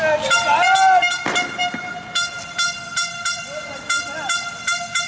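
A protesters' horn sounds a steady held tone over shouting voices. A sharp bang comes about a second in and another near the end, and a run of quick sharp clicks, about three a second, fills the second half.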